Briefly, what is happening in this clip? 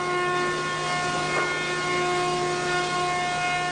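Planer-moulder running Eastern white pine boards into tongue-and-groove flooring: a steady high whine from the spinning cutterheads and motors over a rushing hiss.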